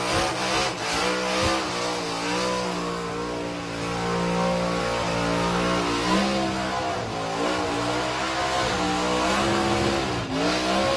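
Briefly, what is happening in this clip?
Burnout car, a Ford XC Falcon ute, with its engine held at high revs while the rear tyres spin and smoke, the engine note rising and falling continuously as the throttle is worked, over the hiss of the spinning tyres.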